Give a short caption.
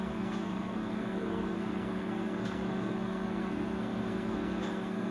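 Steady low electrical hum.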